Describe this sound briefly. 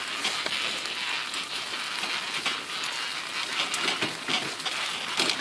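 Odder pram's wheels rolling along a rough path: a steady gritty hiss with many small clicks and crackles.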